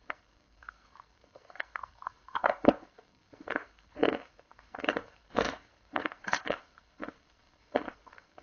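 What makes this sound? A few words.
ice chewing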